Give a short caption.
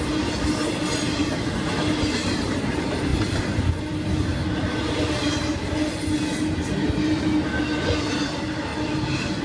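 Florida East Coast Railway freight cars rolling past: a continuous rumble and clatter of steel wheels on the rails, with a steady droning tone and scattered sharp clicks.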